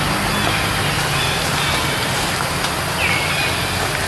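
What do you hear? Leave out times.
Tropical forest ambience: a steady hiss with a low hum underneath.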